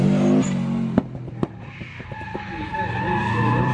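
First-generation Subaru Impreza rally car's flat-four engine revving hard close by. About a second in, the sound drops suddenly, and then tyres squeal in a long steady screech as the car slides through a turn. The engine revs climb near the end.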